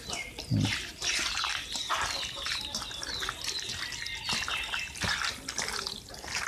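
Raw chicken pieces being mixed and squeezed by hand in a steel bowl: faint, irregular wet squelching and clicking, with a soft low thump about half a second in.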